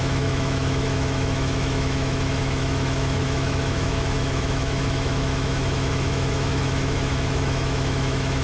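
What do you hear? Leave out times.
Rotorway kit helicopter in flight, its piston engine and rotor running at a steady cruise with a loud, unchanging drone.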